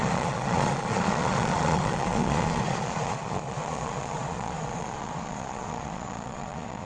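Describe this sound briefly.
Taiwan Railways EMU3000 electric multiple unit pulling out of an underground station: the rumble of the cars going past, with a motor whine rising steadily in pitch as the train accelerates.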